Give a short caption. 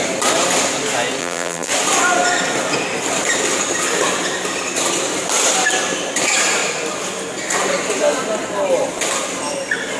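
Badminton rally in a large hall: racket strikes on the shuttlecock at irregular intervals, with a steady murmur of indistinct voices behind.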